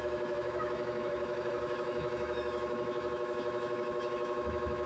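A steady motor hum made of several held tones, with a quick, even pulse in its level.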